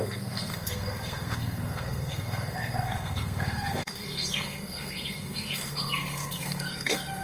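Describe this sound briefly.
Chickens calling and small birds chirping rapidly over a steady low hum, with a few sharp clicks.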